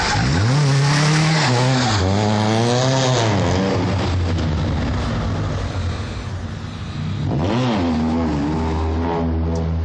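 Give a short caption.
Fiat 125p's Rover 1.4 engine revving up and down repeatedly as the car is driven hard.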